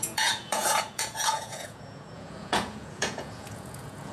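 A spoon scraping and clinking against a bowl and a cooking pot as thick gravy is scraped out: a quick run of clinks and scrapes in the first two seconds, then two sharp knocks about half a second apart.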